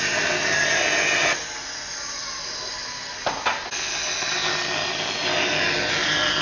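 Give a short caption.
Band saw running and cutting through a wooden board along a marked line.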